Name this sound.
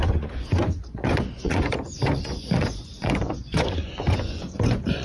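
footsteps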